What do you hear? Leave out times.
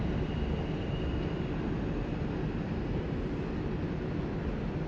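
R142 subway train running through the tunnel, heard from inside the car as a steady loud rumble of wheels on rail.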